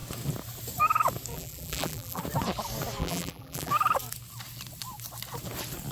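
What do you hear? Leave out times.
Flock of chickens clucking and calling, many short calls scattered throughout.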